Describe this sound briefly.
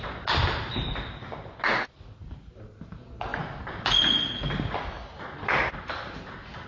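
Table tennis rally: celluloid-type ball struck by rackets and bouncing on the table, a series of sharp clicks, some with a short high ping.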